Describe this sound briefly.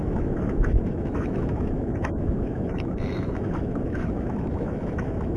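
Steady wind rumble on the microphone over choppy water.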